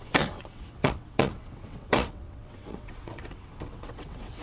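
Plastic lower dash trim panel of a Ford Mustang being knocked into its clips by hand: about five sharp knocks in the first two and a half seconds, then they stop.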